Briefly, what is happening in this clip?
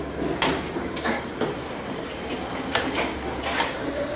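Power wheelchairs driving through a corridor and doorway: irregular clicks and knocks over a faint motor whine.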